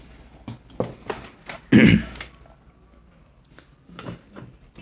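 Small clicks and taps of hands handling wires and parts on a battery charger's circuit board, with one louder, rough half-second noise about two seconds in.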